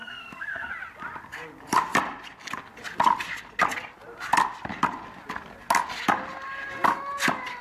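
A fast one-wall handball rally: the rubber ball slaps off players' hands, the concrete wall and the court surface. There are about a dozen sharp cracks, irregularly spaced, starting about one and a half seconds in.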